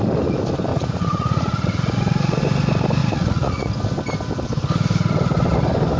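Motorcycle engine running as the bike rides along; its note eases off around the middle, then picks up again.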